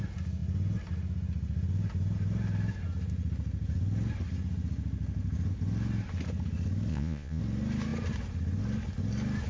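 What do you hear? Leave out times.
Can-Am ATV engine revving up and down in repeated surges as the quad crawls through thick brush and over rocks. Brush and branches crackle and scrape against the machine.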